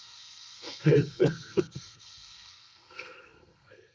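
Steady hiss of a power-drill sanding disc against a wooden bowl spinning on a lathe, fading away about three and a half seconds in as the sander is lifted off. A man laughs loudly a little after a second in.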